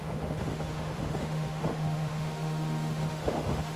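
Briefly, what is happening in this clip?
Outboard motor on a small boat running at a steady cruising speed, one even engine note, with wind buffeting the microphone and the odd splash of water against the hull.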